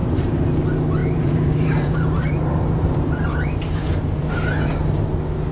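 A steady low hum with a handful of short, curving high squeaks scattered through it, which sound like a puppy.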